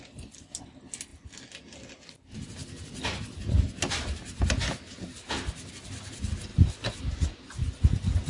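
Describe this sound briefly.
Toothbrush scrubbing a rusty metal model car body in soapy water in a metal tin tray: irregular wet brushing and splashing.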